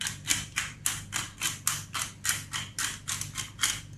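Hand-held glass pepper grinder being twisted over a baking tray, grinding black pepper in a quick rhythm of crunchy rasps, about four a second, which stops near the end.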